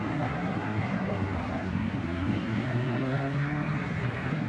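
Engines of several junk cars racing round a dirt track, revving, each rising and falling in pitch as they power around the oval.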